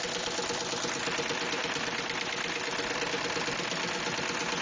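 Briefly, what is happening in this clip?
High-speed brush tufting machine running, its tufting head rapidly setting bristle tufts into plastic cleaning-brush blocks.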